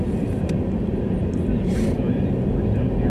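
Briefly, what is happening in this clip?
Diesel freight locomotives passing close by, their engines a steady deep rumble.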